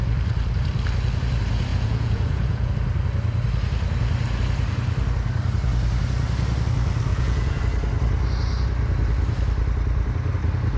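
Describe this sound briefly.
A vehicle engine idling, a steady low rumble that holds at the same level throughout.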